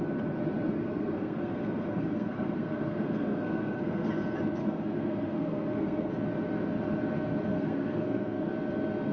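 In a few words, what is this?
jet engine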